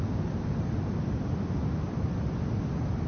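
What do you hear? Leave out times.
Soft white noise: a steady, even rushing noise, deep and low-weighted with only a faint hiss at the top. It has no rhythm and no changes.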